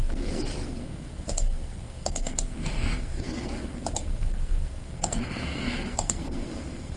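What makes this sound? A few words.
computer mouse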